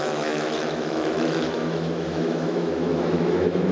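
Several 500 cc single-cylinder speedway motorcycles racing round the track, their engines running hard in a steady, continuous note.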